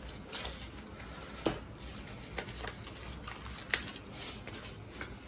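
Playing cards being dealt by hand onto a table: faint soft flicks and taps, the two clearest a little under one and a half seconds in and about three and a half seconds in.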